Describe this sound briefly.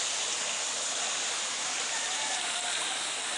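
Water running and bubbling in fish-hatchery tanks as a steady rush.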